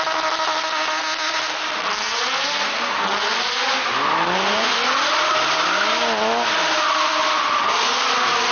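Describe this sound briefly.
BMW drift car's engine revving hard and falling back over and over as the throttle is worked through the slides, with its rear tyres squealing and skidding.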